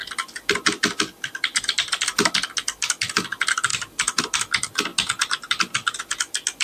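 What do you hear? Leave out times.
Fast touch typing on an Armaggeddon SMK-9R RGB Falconet low-profile mechanical keyboard with linear Outemu Black switches. Rapid keystrokes come in dense runs broken by short pauses.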